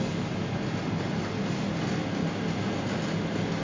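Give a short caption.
Steady low room hum, with faint, irregular scratchy strokes of a marker writing on a whiteboard.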